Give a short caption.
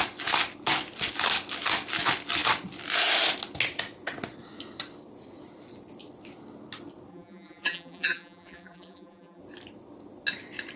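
Wooden chopsticks clicking and knocking against a ceramic bowl as raw chicken pieces are mixed with seasoning.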